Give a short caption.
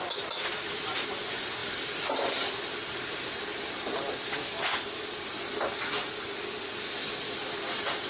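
Food sizzling in a wok over a high gas flame while a metal ladle stirs it, knocking against the wok several times.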